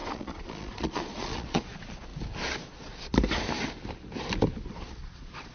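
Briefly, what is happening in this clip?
Gear being handled by hand: irregular knocks, scrapes and rustling.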